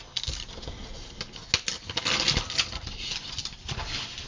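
Protective wrap being peeled off a laptop's aluminium underside: quiet rustling and crinkling of the sheet, with a few small clicks and taps as the hands handle the laptop.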